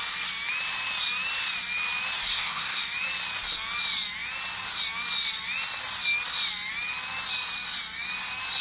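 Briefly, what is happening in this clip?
Microwave turntable synchronous motor and its reduction gearing whining as the shaft is cranked fast by hand to generate power for a USB charger.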